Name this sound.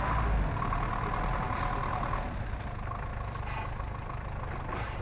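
vehicle engine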